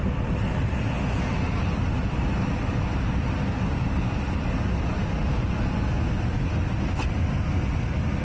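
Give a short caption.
Steady road and engine noise inside a car cruising on the highway, a constant low rumble that does not change.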